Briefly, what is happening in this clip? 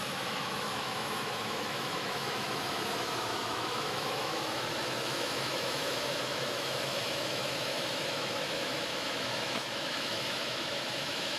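Boeing 777X-9's two GE9X turbofans running as the airliner taxis past: a loud, steady jet roar and whine.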